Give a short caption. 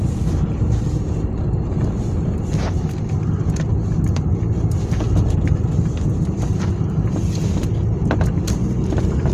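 A car moving slowly on a snowy road, heard from inside the cabin: a steady low engine and road rumble, with a few faint clicks and knocks.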